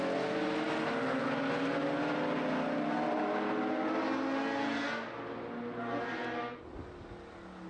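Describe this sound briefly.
A string of racing cars at full speed, engines revving high. Early on there are Porsche 911 GT3 Cup cars.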